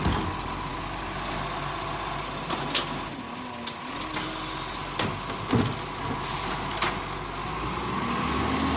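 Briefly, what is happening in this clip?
Side-loading garbage truck idling while its hydraulic arm works, the engine revving up and back down as the arm lifts a wheelie bin.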